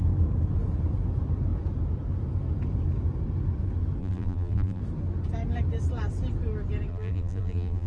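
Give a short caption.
Steady low rumble of road and engine noise inside a moving car's cabin, with brief faint voices at times.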